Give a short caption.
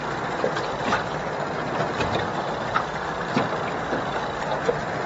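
Water lapping and sloshing against a small aluminium jon boat's hull, with a few faint clicks as a reel handle is being screwed onto a fishing reel.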